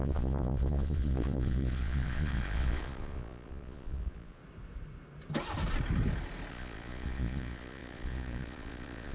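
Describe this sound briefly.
Off-road vehicle driving along a rough dirt track, engine and track noise mixed with wind buffeting the microphone.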